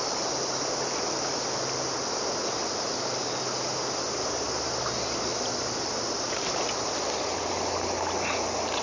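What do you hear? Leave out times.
Steady rush of a wide river's current.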